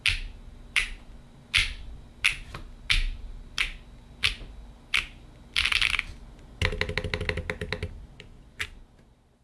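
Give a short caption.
Typing on a Sneakbox AVA mechanical keyboard with lubed, filmed Tecsee Neapolitan tactile switches on a POM plate, with Drop DCX keycaps. A fast steady run of keystrokes gives way to shorter bursts of typing with pauses.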